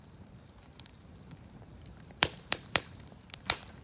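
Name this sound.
campfire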